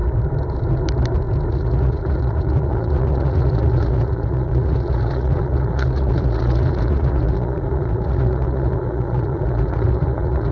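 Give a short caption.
Focus Mares cyclocross bike being ridden along a gravel path: a loud, steady low rumble of tyres on the path and wind on the bike-mounted camera's microphone.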